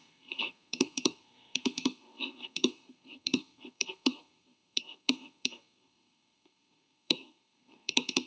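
Computer mouse clicks, many in quick pairs, with a pause of about a second and a half past the middle before another burst of clicks.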